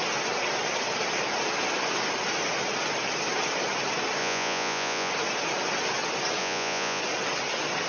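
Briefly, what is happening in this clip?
Hurricane wind and heavy rain: a steady, even noise that keeps up without letting up or changing.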